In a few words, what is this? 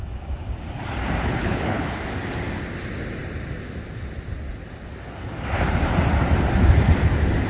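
ocean waves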